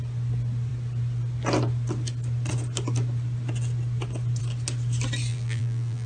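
A thin shrink-plastic sheet handled by hand, rustling and clicking in short scattered bursts as it is lifted off a printed photo, over a steady low hum.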